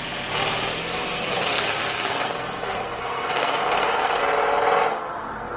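Mercedes-Benz S550's twin-turbo V8, fitted with catless downpipes and a Stage 2 tune, accelerating away. Its exhaust note rises in pitch and grows louder, then drops off suddenly about five seconds in.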